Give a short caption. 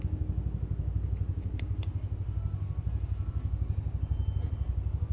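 Cat purring: a steady, low, rapidly pulsing rumble.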